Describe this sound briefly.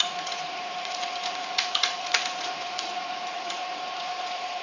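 Scattered light plastic clicks and rattles as gloved hands handle wiring and cable ties on the back of a plastic grille, over a steady two-tone hum.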